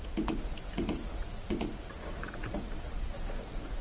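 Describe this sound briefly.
Scattered clicks from a computer mouse and keyboard, a handful of short sharp clicks, several of them in quick pairs.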